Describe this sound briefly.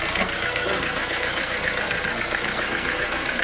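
Band sawmill's engine running steadily with an even, unchanging hum.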